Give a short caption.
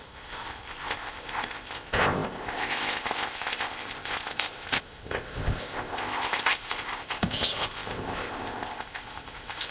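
Hands crushing and crumbling chunks of dyed gym chalk: a steady run of dry crunching and crackling, dotted with sharp cracks as pieces break.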